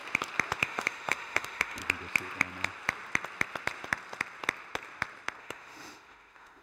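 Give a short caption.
Congregation applauding in a church.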